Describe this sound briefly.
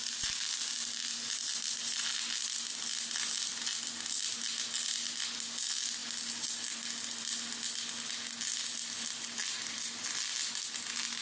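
MIG (gas-shielded wire) welding arc from a Power Mig 500 welder crackling and sputtering steadily as a bead is laid.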